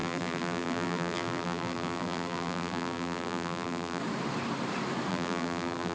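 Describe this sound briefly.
Steady street background noise with traffic, an even hiss and rumble with no distinct events.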